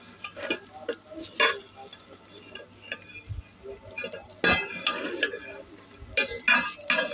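Long metal ladle stirring and scraping food in a metal cooking pot, with scattered sharp clanks of the ladle against the pot. The loudest clank comes about four and a half seconds in, and several more follow near the end.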